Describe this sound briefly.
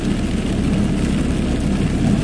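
Inside a car driving in a downpour: a steady low rumble of engine and tyres on a flooded road, with the noise of heavy rain on the car.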